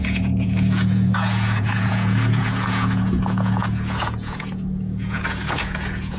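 Paper rustling and sliding as a handmade junk journal is handled: tags shifted in a page pocket, then a stiff ledger-paper page turned near the end, with a few light taps. A steady low hum lies underneath and fades about two-thirds of the way through.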